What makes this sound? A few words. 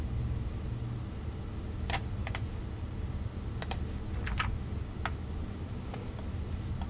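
computer mouse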